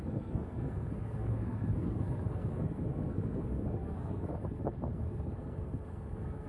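Wind buffeting the microphone in a steady low rumble, over the running of a Renault Koleos SUV's engine as it drives off-road on sand.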